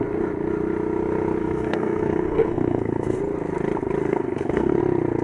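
110cc dirt bike engine running as it is ridden over a rocky trail, its pitch rising and falling with the throttle and swelling louder about four and a half seconds in. A few sharp ticks of clatter come through about one and a half to two and a half seconds in.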